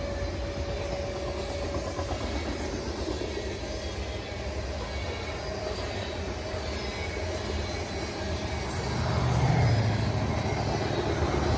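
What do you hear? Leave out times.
BNSF grain train of covered hopper cars rolling past close by.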